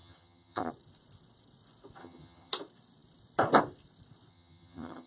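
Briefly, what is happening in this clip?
Artificial flower stems being handled and arranged: a few short rustles and knocks.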